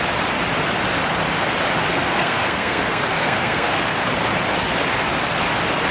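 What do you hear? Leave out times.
A steady, even rushing hiss that does not change.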